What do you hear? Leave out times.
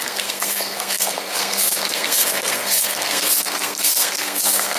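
Husky-type dog licking bare toes: a string of quick wet licking and slurping smacks.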